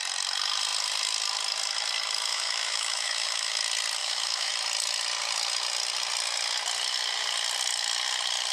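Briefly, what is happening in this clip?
Antique farm tractor engines running hard during a tractor pull, a loud steady engine noise.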